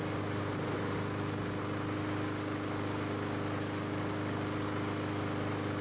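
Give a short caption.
Honda HRX217 lawn mower's single-cylinder engine running at a steady speed, just started after its thermowax choke actuator was replaced.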